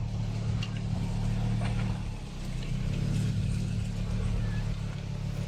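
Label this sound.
car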